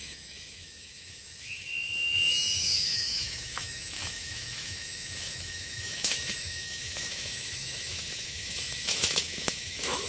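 Tropical forest insect chorus: a steady high-pitched drone and hiss, with a louder whining insect call joining about one and a half seconds in. Near the end come a few sharp crackles of footsteps on dry leaf litter and twigs.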